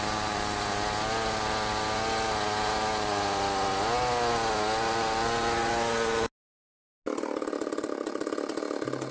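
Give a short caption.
Two-stroke chainsaw on a chainsaw mill ripping lengthwise through a log under full load, its engine pitch wavering slightly as it cuts.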